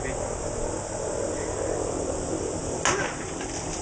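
A single sharp whack about three seconds in: a swung curved farm blade striking and cutting through a plastic gallon jug of water.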